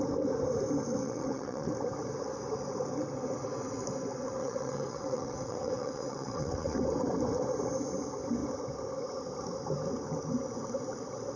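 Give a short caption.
Underwater recording: a steady rushing, bubbling noise from air streaming out of helmet-diving helmets.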